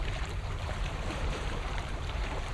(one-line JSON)
{"title": "seaside sounds by the abandoned sanatorium, Heybeliada", "date": "2010-03-01 16:59:00", "description": "ambiance at the seaside by an abandoned sanatorium", "latitude": "40.87", "longitude": "29.09", "timezone": "Europe/Tallinn"}